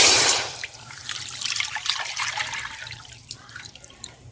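Milk poured from a metal cup into a metal karahi. It starts as a loud splashing gush, which dies away within about a second into a thin trickle and drips as the cup empties.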